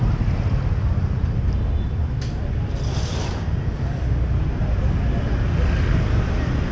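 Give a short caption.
Motor scooters riding past, their small engines running over a steady low rumble, with faint voices around.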